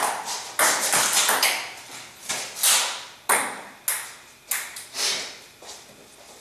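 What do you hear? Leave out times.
Table tennis ball clicking off paddles and the table in two rallies, with a short pause between them.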